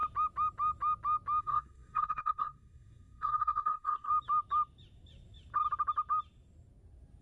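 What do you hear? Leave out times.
Female zebra dove (perkutut) calling, a lure call.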